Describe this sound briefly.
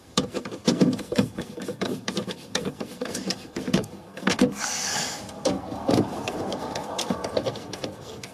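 Irregular clicks, taps and scraping of a nut driver and screws being handled and fitted against a speaker adapter ring in a car door, the screws being started into place before tightening.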